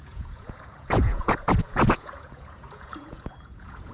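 Tidal water moving through a rocky channel, with a quick cluster of about five loud, short bumps about a second in.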